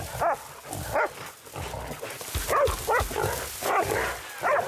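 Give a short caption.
Pig dogs barking repeatedly in short, sharp barks at a wild boar they have caught and pulled up.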